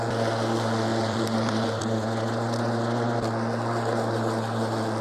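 Cordless electric lawn mower running steadily while cutting grass, its motor and spinning blade giving a constant, even-pitched hum.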